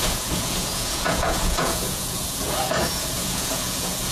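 A few short, light knocks and clatter of kitchen items being handled, about a second in and again near three seconds in, over a low steady background.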